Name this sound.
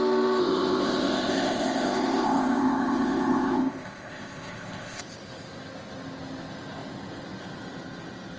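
steam train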